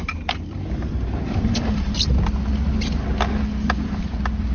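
Pickup truck engine heard from inside the cab, revving under load as it tows a second truck out of snow on a tow strap. It gets louder over the first couple of seconds, then holds a steady hard pull, with scattered sharp clicks and cracks over the top.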